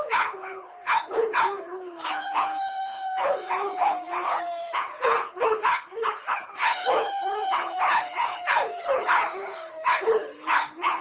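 Several pet dogs howling together: long drawn-out howls, each sliding slowly down in pitch, overlapping one another and broken up by short sharp yips and barks.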